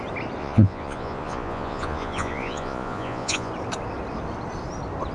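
Steady outdoor background noise with small birds chirping now and then. A short low hum from the man about a second in is the loudest sound, and a couple of faint clicks come midway.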